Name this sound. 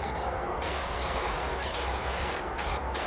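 spray can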